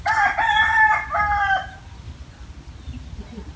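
A rooster crows once: one call about a second and a half long, broken into a few parts.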